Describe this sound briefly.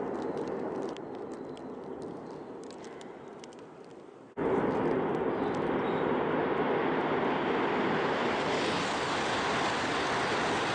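Tohoku Shinkansen high-speed trains.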